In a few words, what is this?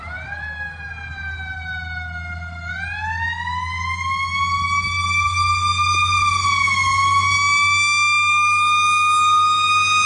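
siren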